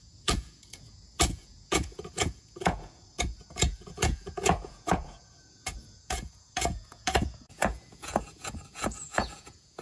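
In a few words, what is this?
machete chopping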